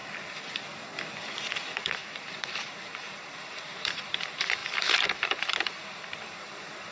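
A sheet of paper being handled and unfolded: scattered crackles and rustles, with the loudest burst of crackling about four and a half seconds in, over a faint steady hiss.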